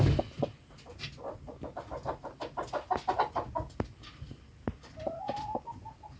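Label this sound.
hen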